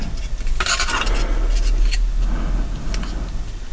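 Small scrapes and light clicks of plastic model parts being handled and pressed together by hand, with the longest scrape about half a second in, over a steady low electrical hum.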